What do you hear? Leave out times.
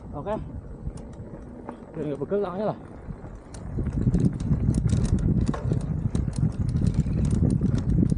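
Mountain bike riding over a rough dirt track: tyres rolling with scattered rattling clicks, under a low rumble of wind on the microphone.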